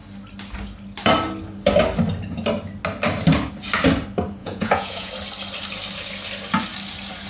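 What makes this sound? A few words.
kitchen tap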